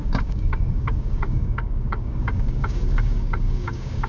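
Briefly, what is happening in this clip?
Inside a Mercedes Actros truck cab.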